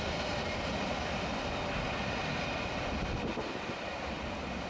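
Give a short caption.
Freight train rolling past on the rails, its wheels squealing in wavering high tones.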